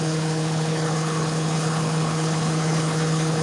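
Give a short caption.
DeWalt DW735 thickness planer's motor and cutterhead running steadily at full speed with a constant hum. The feed-roller chain turns but one sprocket freewheels because its keyed tab has broken off, so the rollers are not driven.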